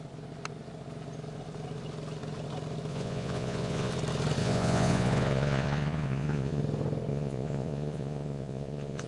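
A motor vehicle engine running with a steady low hum, swelling to its loudest about halfway through and then slowly fading.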